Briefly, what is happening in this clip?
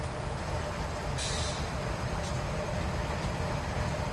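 Idling BNSF GE diesel locomotives (an ES44DC and a C44-9W) give a steady low rumble. Over it come several short hisses of air from the train's air brakes.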